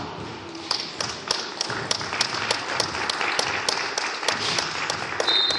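Applause from a small audience, starting about a second in: many sharp, irregular hand claps over a steady hiss of clapping, thinning out near the end.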